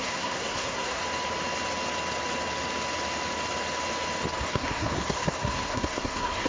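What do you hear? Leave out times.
Steady engine drone and wind noise of the aircraft filming from the air.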